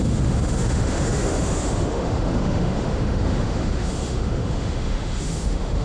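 Wind rumbling on the microphone over a steady hiss of rain and river water, with a few brief higher hisses.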